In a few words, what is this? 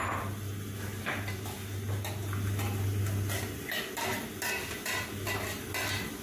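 spoon on jar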